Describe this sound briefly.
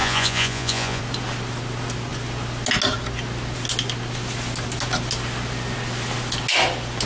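Plastic clothes hangers clicking and scraping on a closet rod as clothes are pushed along, a scattering of light clicks over a steady low hum.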